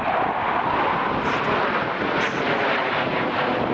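Four U.S. Air Force Thunderbirds F-16 Fighting Falcon jets flying over in close formation: a loud, steady jet roar.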